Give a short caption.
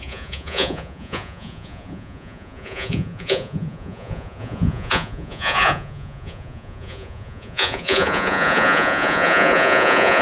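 Scattered clicks and knocks of hands working at a mini lathe.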